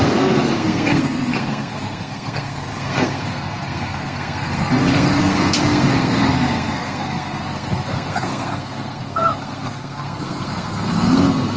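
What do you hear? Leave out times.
Heavy diesel engines of a dump truck and a Komatsu PC350 excavator working.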